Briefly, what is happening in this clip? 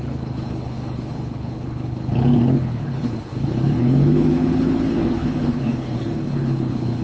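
2005 GMC Canyon's 2.8-litre inline-four exhaust, through a Flowmaster 40 Series muffler on the stock piping, idling with a steady burble and revved in place with several quick throttle blips.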